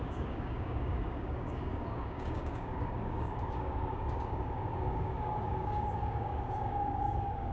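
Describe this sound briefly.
In-car running noise of an AREX commuter train: a steady rumble of wheels on rail under a motor whine that slowly falls in pitch as the train slows, with a few scattered clicks.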